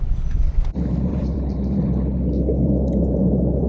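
Mercury Pro XS outboard on a bass boat running with a steady low rumble, heard after a sudden change about a second in; a short patch of handling noise comes before it.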